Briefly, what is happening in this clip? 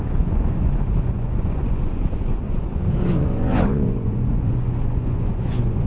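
Honda VFR800F's V4 engine running steadily while the motorcycle is ridden along the road.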